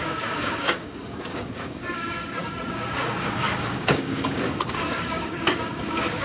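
Power press running steadily with a faint whine, striking a mild steel truck wheel rim plate in sharp metal-on-metal strokes: two heavy ones about a second in and at four seconds, a lighter one near six seconds.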